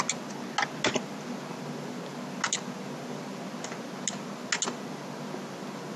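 Scattered clicks from a computer mouse and keyboard, single or in quick pairs at irregular gaps, over a faint steady hum.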